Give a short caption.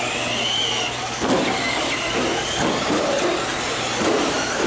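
Electric Traxxas Slash RC short-course trucks racing on carpet. Their motors whine up and down in pitch as the trucks speed up and slow for the corners, over a constant rush of tyre and drivetrain noise with occasional short knocks.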